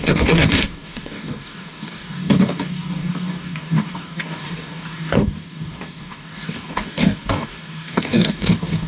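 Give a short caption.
Knife cutting up a hairtail on a plastic cooler lid.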